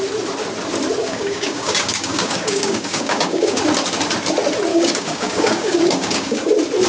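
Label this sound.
pigeon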